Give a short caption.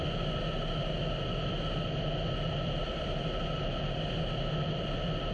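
A 2017 Honda Africa Twin's parallel-twin engine running at a steady cruising speed, its drone mixed with a steady rush of riding wind.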